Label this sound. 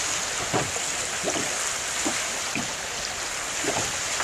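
water slapping hull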